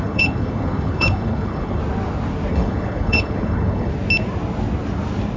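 Handheld barcode scanner giving four short, high beeps as packs are scanned, in two pairs about a second apart, over steady low background noise. Each beep marks a successful read.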